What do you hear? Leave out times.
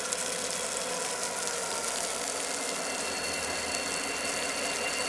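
Diesel freight locomotive approaching slowly, its engine running steadily and growing gradually louder.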